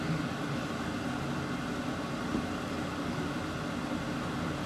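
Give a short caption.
Steady whirring hum of a kitchen fan running over the stove.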